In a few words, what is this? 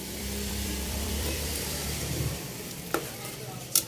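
stirring pot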